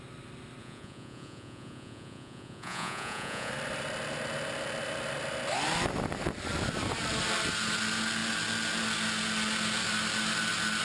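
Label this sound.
drone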